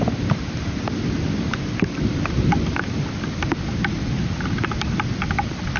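Rain falling steadily, with many close drips and splashes, over a low rumble of thunder that eases off near the end.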